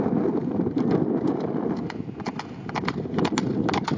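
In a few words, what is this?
horse hooves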